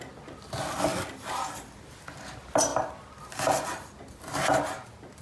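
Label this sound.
knife chopping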